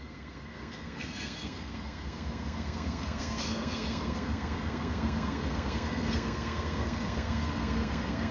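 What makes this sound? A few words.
freight train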